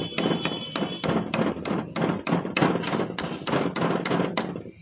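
Hammer tapping a steel locking pin into the planetary (star) gear carrier of a Mahindra Yuvo 475 DI tractor's final drive: quick, even metallic strikes, about four a second, pausing shortly before the end for a couple of last taps.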